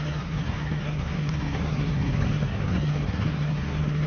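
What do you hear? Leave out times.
Steady drone of a B-25 Mitchell's radial piston engines heard from inside the cabin in flight, with a strong low hum.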